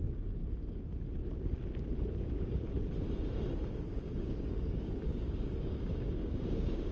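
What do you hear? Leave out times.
Wind buffeting the camera's microphone over the rumble of a mountain bike's tyres rolling on a dirt singletrack, a steady loud low rushing noise.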